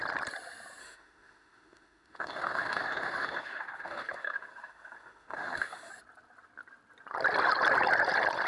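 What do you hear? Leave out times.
Scuba regulator underwater during slow breathing.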